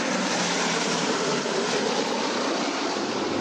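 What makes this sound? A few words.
propeller aircraft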